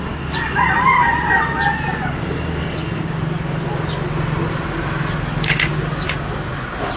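A rooster crowing once, about half a second in, over a steady low hum. A few sharp clicks follow about five and a half seconds in.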